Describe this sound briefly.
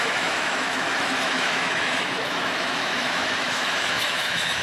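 An ET22 electric freight locomotive running light past at close range, its wheels running noisily over the rails.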